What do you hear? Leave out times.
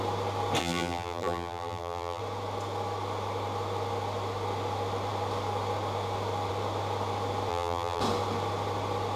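Steady low mechanical hum from the CNC router's running machinery, with a few sharp knocks as cut plywood pieces are handled.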